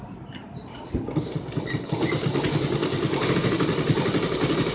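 Sewing machine starting about a second in and running steadily, its needle stitching a second line through cotton fabric along neck piping. The run is a fast, even patter of stitches.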